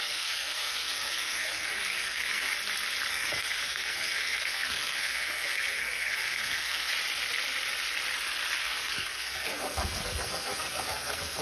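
Melted butter sauce sizzling steadily in a nonstick skillet holding shrimp, lobster tails, corn, sausage and potatoes. A few knocks and low rumbles from the pan being handled come in near the end.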